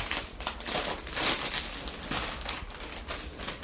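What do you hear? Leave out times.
A crisp packet crinkling and rustling in irregular spurts as it is handled, opened and rummaged through by hand.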